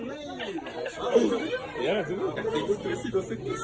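Speech only: young men chattering, with no other distinct sound.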